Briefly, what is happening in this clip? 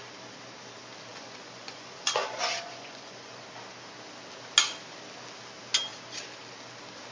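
Metal kitchen utensils clanking against pans and a cooking surface, about a dozen sharp, irregular knocks and clinks, some ringing briefly, over a steady background hiss.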